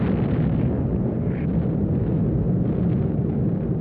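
Steady, dense low rumble of a bombing raid, with explosions running together into one continuous rumble and no single blast standing out.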